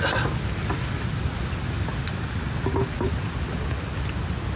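Steady rain falling, an even hiss with scattered sharper drops or taps.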